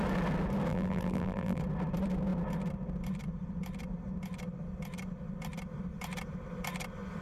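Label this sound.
rocket launch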